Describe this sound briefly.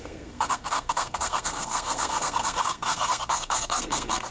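A soft 9B graphite pencil scratching over sketchbook paper in quick back-and-forth shading strokes, pausing briefly a few times.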